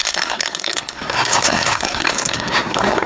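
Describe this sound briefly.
Panda Puffs puffed cereal poured from its box into a stainless steel bowl.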